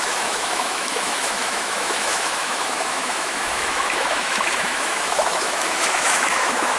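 Shallow rocky stream rushing over stones, a steady water noise, with a few faint clicks in the last couple of seconds.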